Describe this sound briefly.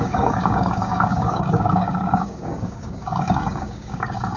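Water from a kitchen sink's pull-down sprayer running steadily through long dreadlocks and splashing into a stainless steel sink as the hair is wetted.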